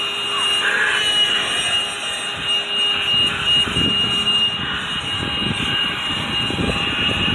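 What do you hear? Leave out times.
MATCC 12 V 110 W corded handheld car vacuum cleaner running with a steady high whine, its suction sound shifting as the crevice nozzle is worked over the fabric seat.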